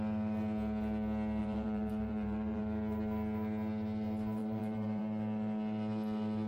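Cruise ship's horn sounding one long, loud, steady blast that starts abruptly a moment in and is held without a break.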